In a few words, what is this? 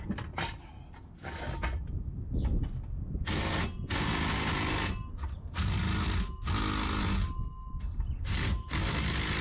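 power tool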